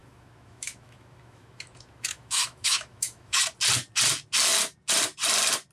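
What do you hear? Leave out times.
Cordless impact driver hammering in about ten short bursts, the later ones longer, as it runs down the flywheel nut on a Homelite Super XL chainsaw. The nut is being tightened because the flywheel had worked loose with its lock washer missing. A few faint tool clicks come before the bursts.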